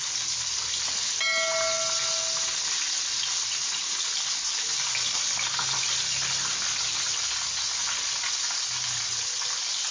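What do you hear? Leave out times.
Catfish coated in crispy seasoned flour deep-frying in hot oil in a wok: a steady sizzle, the coating being what the cook says keeps the oil from popping.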